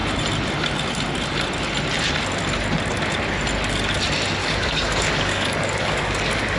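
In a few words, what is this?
background noise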